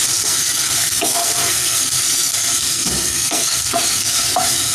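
Sliced onions and whole spices sizzling in hot oil in a kadhai as they are stirred, with a steady hiss and a few sharp knocks of the stirring utensil against the pan.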